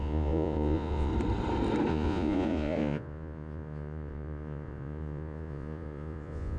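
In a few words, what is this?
snowplow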